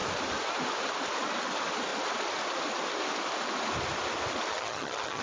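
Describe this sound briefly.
Clear, shallow rocky river babbling and splashing as it rushes over and between boulders in small rapids: a steady hiss of running water.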